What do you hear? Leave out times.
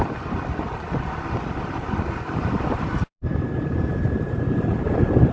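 Steady rumble of a moving vehicle's road and wind noise, buffeting the microphone.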